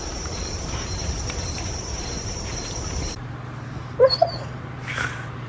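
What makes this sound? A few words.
dog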